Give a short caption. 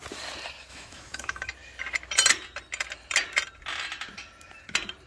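Metal clinking and rattling in irregular clusters of sharp clinks.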